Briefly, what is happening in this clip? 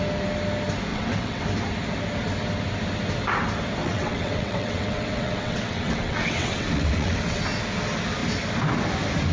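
Triangle nylon tea bag packing machine running with a steady mechanical noise.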